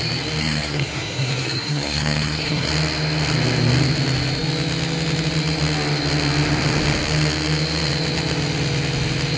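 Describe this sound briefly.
Syma X1 quadcopter's small geared motors and propellers whirring in flight, picked up close by a camera mounted on the craft. The pitch keeps wavering up and down as the motor speeds change.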